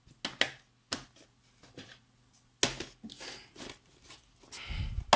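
Plastic DVD cases and a disc being handled: a few sharp clicks and knocks in the first half, then a louder, longer scraping clatter near the end as the cases are moved and stacked.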